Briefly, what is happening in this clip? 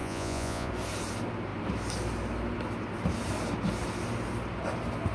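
Fingers pressing and sliding along a sheet of paper to crease its folds.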